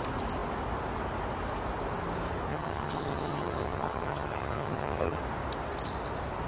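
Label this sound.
insect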